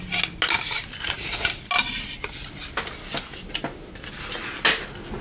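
Mango-wood salad hands being handled and knocked lightly together: a few sharp wooden clacks, loudest about a half, one and a half and four and a half seconds in, with soft rubbing and handling sounds between them.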